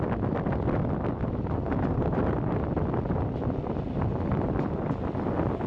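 Wind buffeting the microphone over the steady running noise of a moving passenger train, heard from its open coach door, with rapid irregular clatter from the wheels.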